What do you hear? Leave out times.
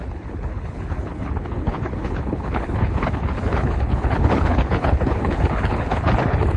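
Wind buffeting the microphone of a moving car, a loud, uneven rumbling noise mixed with road noise.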